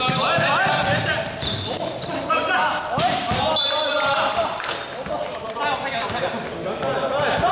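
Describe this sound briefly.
Basketball bouncing on a hardwood gym floor during play, with players' voices calling out in a large, echoing sports hall.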